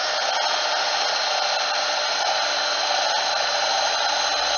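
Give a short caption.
Enomoto Kogyo Emini No.1100 benchtop lathe running steadily, its tool bit turning down a spinning wooden rod: an even whir with a faint high whine.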